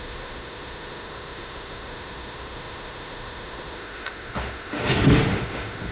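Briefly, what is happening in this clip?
A steady low hum with scattered knocks and bumps.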